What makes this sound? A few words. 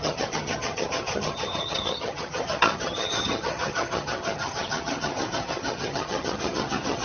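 machine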